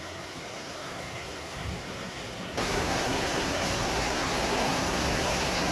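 Steady outdoor ambience with no distinct source: a quiet, even hiss with one short click a little under two seconds in, then an abrupt step up about three seconds in to a louder, steady rushing noise.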